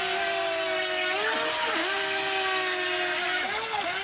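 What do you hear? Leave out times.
FT007 RC speedboat's small electric motor whining steadily at speed over a steady hiss.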